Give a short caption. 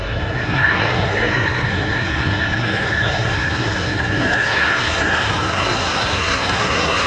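Airbus A300-600ST Beluga's GE CF6-80C2 turbofans running in reverse thrust on the landing roll on a wet runway: a steady jet noise with whining tones that slowly fall in pitch.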